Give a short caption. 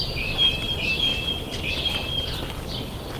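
Songbirds singing, with short chirping and trilling phrases repeated throughout over a steady low outdoor background.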